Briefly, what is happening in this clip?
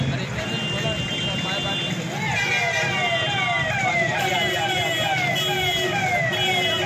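Emergency vehicle siren in a fast yelp.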